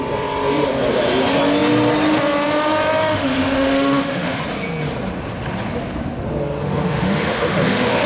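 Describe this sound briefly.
Super 1600 rallycross cars' four-cylinder engines revving hard as they race round the circuit, the pitch climbing and dropping again and again with throttle and gear changes.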